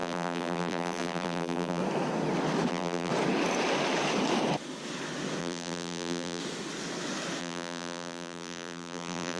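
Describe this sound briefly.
Small waves breaking and washing up a shingle beach.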